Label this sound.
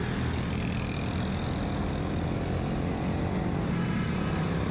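road traffic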